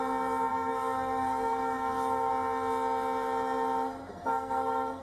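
Horn of a WDG-4 (EMD GT46MAC) diesel locomotive: one long steady blast of several tones together that breaks off about three and a half seconds in, then two short blasts near the end.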